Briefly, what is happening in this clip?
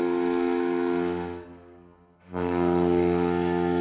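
Hockey arena goal horn sounding after a goal.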